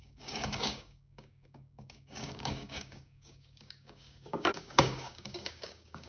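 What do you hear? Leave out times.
A cardboard shipping box being opened by hand: packing tape slit with a knife, and cardboard flaps scraping and rustling. A few sharp knocks stand out.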